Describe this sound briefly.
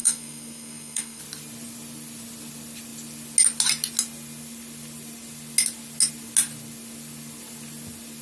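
A metal spoon clinking against a dish as fried chicken pieces are spooned out, in short clusters of sharp taps.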